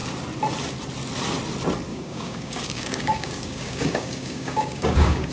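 Clear plastic grocery bags rustling and crinkling as they are handled at a supermarket checkout, with a few short beeps. There is a heavy thump about five seconds in.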